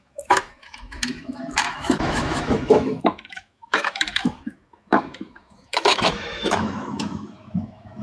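Screwdriver and small steel fittings clinking and scraping on the oak tool box as the handle and brackets are taken off: a string of short clicks and rattles with brief silent gaps between them.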